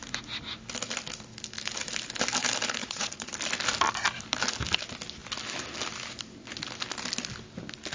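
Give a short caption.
Crinkly fabric cat tunnel rustling and crackling in irregular bursts as a kitten inside it paws, rolls and wriggles.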